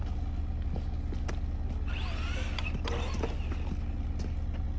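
A steady low hum, with scattered light clicks and a faint wavering high sound about two seconds in.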